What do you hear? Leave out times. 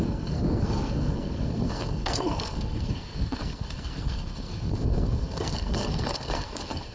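Mountain bike descending a rough dirt singletrack, heard from a rider-mounted camera: wind noise on the microphone and tyre noise.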